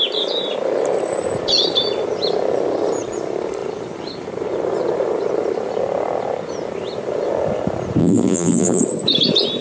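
Massed chorus of common frogs croaking in a steady low drone, with small birds chirping now and then above it. Wind buffets the microphone in gusts near the end.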